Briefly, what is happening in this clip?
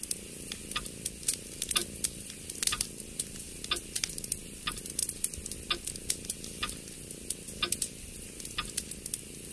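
Origami paper being handled and creased by hand close to the microphone: a steady run of irregular crackles and clicks.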